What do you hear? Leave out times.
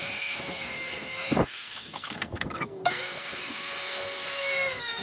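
Corded circular saw cutting through 1/4-inch plywood in two runs.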